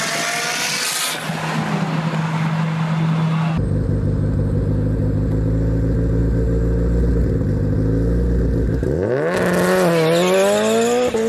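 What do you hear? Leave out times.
Several short car clips run one after another. First a car accelerates hard toward and past, its revs climbing through two gears before fading away. Next a red Mitsubishi Lancer Evolution's turbocharged four-cylinder runs at steady revs as it drives alongside.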